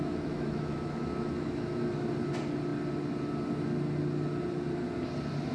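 Chilled-water pumps running: a steady mechanical hum made of several steady tones, with one short click about two and a half seconds in.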